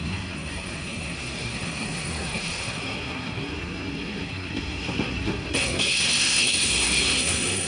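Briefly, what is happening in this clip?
Intermodal freight train hauled by a class 186 electric locomotive rolling past.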